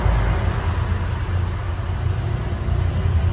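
Steady low rumble with an even hiss over it and no distinct events.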